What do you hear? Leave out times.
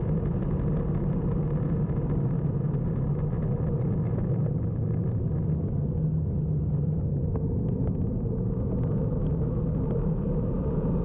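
Steady, loud rumble of wind buffeting a GoPro's microphone on a road bike descending a mountain pass at speed.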